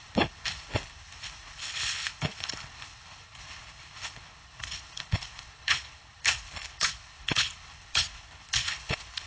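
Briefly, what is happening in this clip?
Machete blade striking a wooden stick as it is chopped and shaped.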